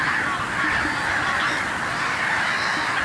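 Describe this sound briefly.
A colony of black-headed gulls calling without pause: a dense chatter of many harsh, overlapping calls.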